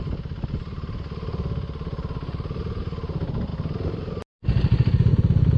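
Motorcycle engine running with a steady rapid pulse as the bike rides over a loose gravel road. The sound cuts out for a moment about four and a half seconds in and returns louder.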